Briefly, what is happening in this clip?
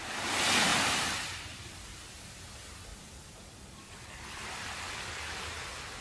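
Small waves washing onto a sandy beach one after another, each a swell of hiss that rises and fades.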